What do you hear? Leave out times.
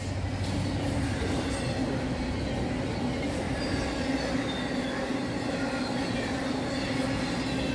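Norfolk Southern freight train's locomotive air horn sounding several long blasts as the train approaches.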